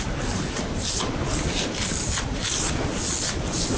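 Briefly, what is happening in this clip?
A facial brush stroking cleanser foam through a beard and over the skin of the neck.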